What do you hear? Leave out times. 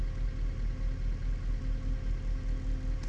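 Engine idling steadily: an even, low, pulsing hum.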